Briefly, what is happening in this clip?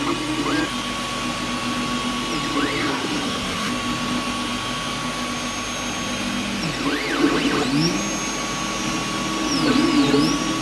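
DIY 3D printer at work: its stepper motors whine, the pitch sliding up and down as the print head speeds up and slows down between moves, over a steady hum.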